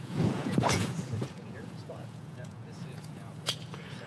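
A golf driver swing with a Titleist TSR3 driver: a rising whoosh of the club through the air, then a sharp crack as the titanium clubhead strikes the ball off the tee, a little under a second in. A brief click follows near the end.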